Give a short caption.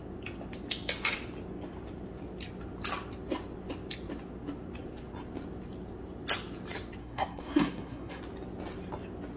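A person eating: chewing, with scattered sharp clicks and clinks of a spoon against bowls and plates.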